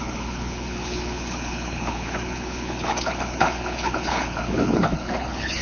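JCB 3DX backhoe loader's diesel engine running steadily while the backhoe works, with scattered knocks and a brief rushing burst about four and a half seconds in as the bucket empties soil into the tractor trailer.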